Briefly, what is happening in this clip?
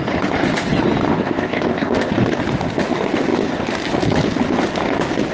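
Many fireworks going off at once: a dense, unbroken barrage of bangs and crackles from rockets bursting overhead, the bangs overlapping with hardly a gap.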